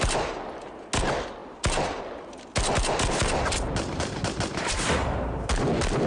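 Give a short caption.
Heavy automatic gunfire: rapid bursts of rifle shots, nearly continuous.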